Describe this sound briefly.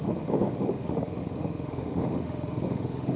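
Motorcycle engine running steadily on the move, heard from a moving motorcycle, with a few brief clatters.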